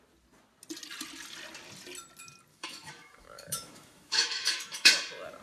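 Milk poured from a small milking pail into a stainless steel milk can, splashing in pours that are loudest about four to five seconds in, with a few light metal clinks.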